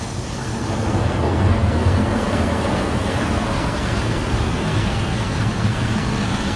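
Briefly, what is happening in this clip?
Jim Coleman Fusion X automatic car wash making a pass with its rotating brushes, heard from inside the car's cabin as a steady noise of brushes and machinery.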